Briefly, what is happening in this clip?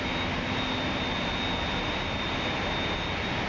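Steady rushing noise with a constant high-pitched whine running through it, aboard a Ticonderoga-class guided-missile cruiser under way.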